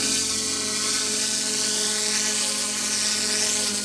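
OMP Hobby M1 mini RC helicopter's brushless direct-drive main and tail rotors whining steadily while it hovers low and sets down. The pitch holds steady throughout.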